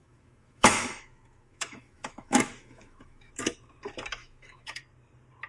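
Heavy metal test fixture being opened by hand: a loud clunk that rings briefly about half a second in, then a run of smaller clicks and knocks as its top is swung up.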